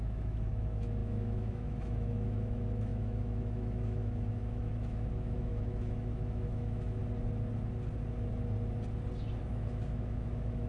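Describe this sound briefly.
Liebherr 914 Compact wheeled excavator's diesel engine running at a steady speed, with a few short hissing bursts.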